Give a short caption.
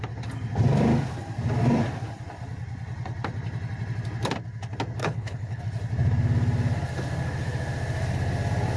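Kawasaki Teryx4 side-by-side's V-twin engine running as it drives along a wooded trail.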